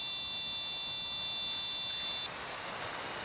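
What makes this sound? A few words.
buzzer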